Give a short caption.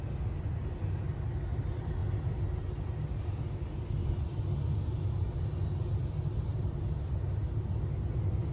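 Road noise heard from inside a moving car: a steady low rumble of engine and tyres on a wet, slushy road.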